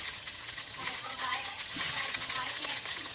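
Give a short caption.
Slices of pork sizzling on the wire rack of a round tabletop grill, a steady hiss of fat and juices hitting the heat, swelling briefly several times.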